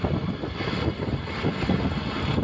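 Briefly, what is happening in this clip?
A motorcycle riding through traffic: a loud, continuous rush of engine and road noise that flickers constantly.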